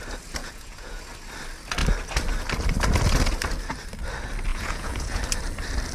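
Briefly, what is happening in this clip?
Mountain bike riding down a rough trail: tyres crunching over dirt and rock, with the chain and frame rattling and knocking.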